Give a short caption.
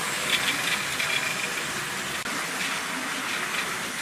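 Model trains running round the layout track: a steady rolling hiss of wheels and motors, with a few light clicks.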